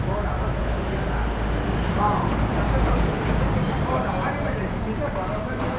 In the alley, Traffic Sound
Zoom H4n +Rode NT4